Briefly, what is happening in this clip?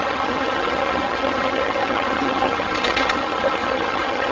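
Steady rushing of a fast mountain river.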